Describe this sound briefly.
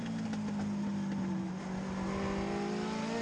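Race car engine heard from inside the cockpit, running hard around an oval.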